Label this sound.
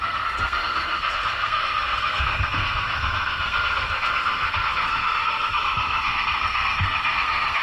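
model train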